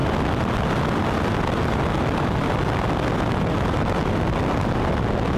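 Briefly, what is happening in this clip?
Formel Easter single-seater race car at racing speed, heard from the cockpit: a loud, dense engine and rushing noise.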